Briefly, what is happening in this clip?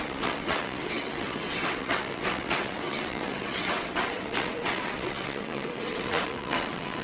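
Subway train cars rolling past at the platform.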